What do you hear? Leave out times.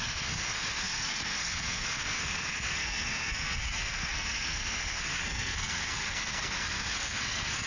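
Steady rush of falling water, with uneven low buffeting of wind on the microphone underneath.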